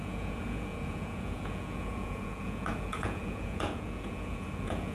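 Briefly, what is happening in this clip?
Hands handling wires, contactors and a screwdriver on a workbench.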